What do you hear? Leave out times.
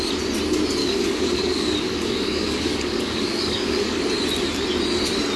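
A large flock of domestic pigeons cooing together in a dense, continuous low chorus, with scattered higher chirps over it.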